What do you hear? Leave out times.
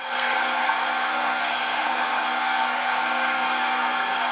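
Metal lathe starting up and running steadily, a whine of many steady tones, while a cutting tool turns a brass ramrod pipe.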